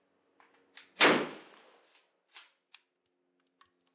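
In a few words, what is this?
pistol gunshot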